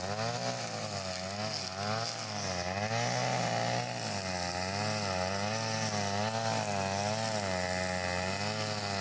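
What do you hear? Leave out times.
Wheeled brush cutter's small petrol engine running at cutting speed, its pitch rising and falling again and again as the cutting head works through thick grass.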